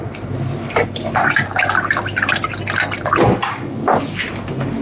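Orange juice poured from a small carton into a tall glass over ice and Campari, with a few light knocks and clinks around it.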